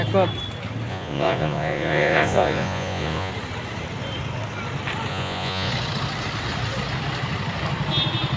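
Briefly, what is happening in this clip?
Street traffic.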